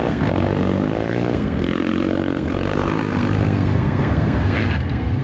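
Several motocross dirt bikes revving as they climb a steep dirt hill, their engine pitch rising and falling repeatedly.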